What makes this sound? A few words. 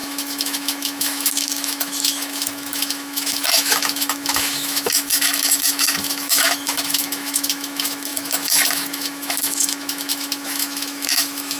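bandsaw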